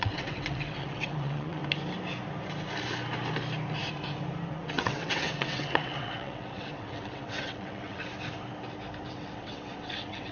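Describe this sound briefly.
Origami paper rustling and crackling as it is folded and creased by hand, with scraping as the fingers run along the folds.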